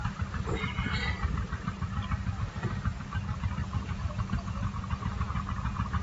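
An engine running steadily at idle, a low rumble with a light regular ticking.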